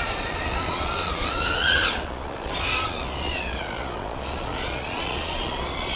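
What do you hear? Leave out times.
FPV quadcopter's brushless motors and propellers whining in the air, the pitch rising and falling as the throttle is worked.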